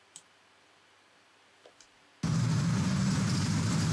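Two faint clicks in near silence, then about two and a half seconds in the audio of the playing video clip starts abruptly: a steady low rumble under a noisy hiss, like street traffic.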